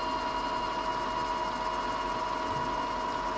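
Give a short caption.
Beko RoboSmart VRR80214VB robot vacuum running in mopping mode.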